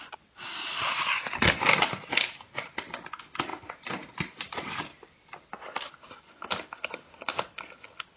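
Kraft-paper bag with a plastic window crinkling and rustling as it is handled and opened, densest in the first two seconds, then sparser crackles and clicks.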